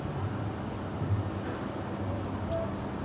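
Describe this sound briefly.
Steady low hum with an even hiss: continuous room background noise.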